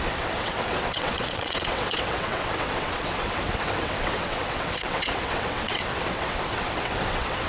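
Small clicks and crackles from the opened plastic case of a Garmin Forerunner 201 being handled at close range while its battery is pulled free of double-sided tape, in two short clusters. A brief hummed voice comes near the end.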